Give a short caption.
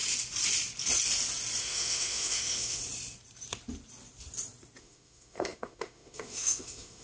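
Small plastic toy figurines being handled up close: fingers rubbing and turning them.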